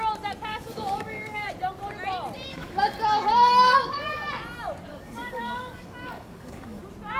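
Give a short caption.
High-pitched girls' voices shouting and calling out during a lacrosse game, in short overlapping calls.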